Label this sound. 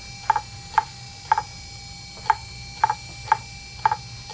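hard drive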